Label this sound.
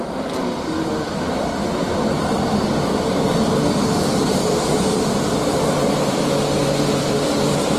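train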